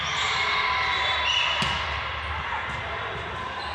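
Echoing gym ambience of players' voices and calls during a volleyball rally, with a short referee's whistle about one and a half seconds in and a sharp thud of a ball just after it.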